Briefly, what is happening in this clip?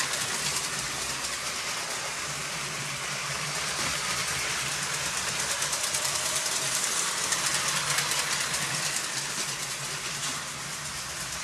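LEGO 12-volt electric train motors running and plastic wheels rolling over the track joints, a steady whirring rattle that swells and fades as the trains pass.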